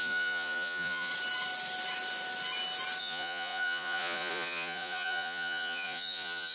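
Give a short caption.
Cordless stick vacuum running on hard floor, a steady high motor whine over rushing airflow hiss, with a few small clicks as loose debris is sucked up the wand.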